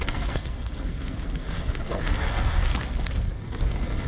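Wind buffeting an action camera's microphone as a small bike rolls over a dirt track, a steady deep rumble with tyre noise and a few light clicks and rattles.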